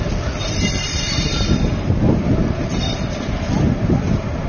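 Indian Railways passenger train's wheels rumbling over the rails, with a high-pitched wheel squeal about half a second in lasting around a second and a shorter squeal about three seconds in.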